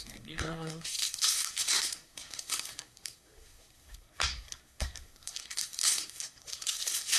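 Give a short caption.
Foil trading-card pack wrappers being torn open and crinkled by hand, in several short bursts of ripping and rustling.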